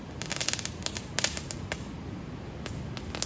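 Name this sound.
firecracker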